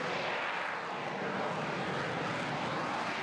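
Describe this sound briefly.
Loud, steady jet noise from a low, slow-flying AV-8B Harrier jump jet, its pitch slowly shifting as it moves.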